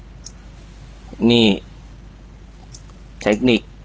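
Speech only: a man says two short words in Thai, about a second and a half apart. Quiet room tone fills the pauses.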